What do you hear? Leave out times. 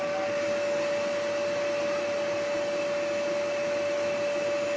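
Vacuum cleaner running steadily with a constant whine over the rush of air.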